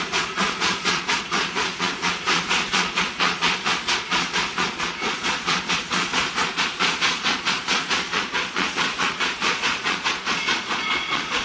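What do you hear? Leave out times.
Baldwin 2-6-2 narrow-gauge steam locomotive No.12 chuffing past.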